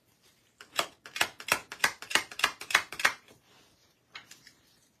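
A quick run of about ten light clicks or taps, roughly four a second, then two more near the end, from handling nail-stamping tools (clear stamper, metal stamping plate).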